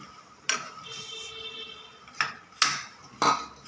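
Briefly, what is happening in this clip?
Metal spoon clinking and scraping against a pressure cooker pan while stirring grated jaggery into a thick mash of cooked grated raw mango.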